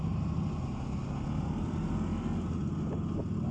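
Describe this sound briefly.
Motorcycle engines running at low speed.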